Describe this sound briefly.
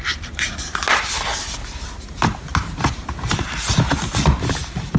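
Small paperboard eyelash boxes being handled: light scraping and rustling of the boxes against each other and the fingers, with scattered sharp clicks and taps, two of them much louder than the rest.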